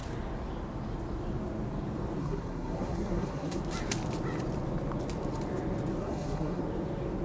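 Garden background noise: a steady low rumble, with a few short clicks and faint brief chirps around four seconds in.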